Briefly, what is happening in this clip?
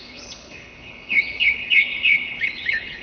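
Birds calling outdoors.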